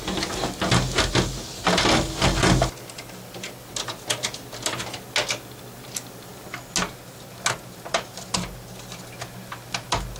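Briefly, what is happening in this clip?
Close-up clicks, taps and light metallic rattles of hands assembling a PC: thin perforated metal slot covers handled and cable connectors pushed into a modular power supply.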